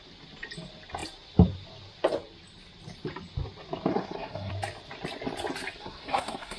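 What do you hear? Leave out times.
Tap water running into a stainless-steel sink while pots and dishes are washed under it.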